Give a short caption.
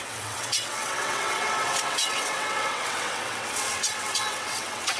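Spoon and utensils clinking and tapping now and then while jam is spooned and spread on a crepe on the griddle, in small clusters of sharp clicks, over steady street traffic noise.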